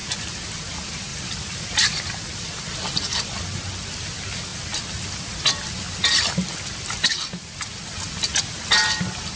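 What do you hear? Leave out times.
Metal ladle scraping and knocking against a steel wok.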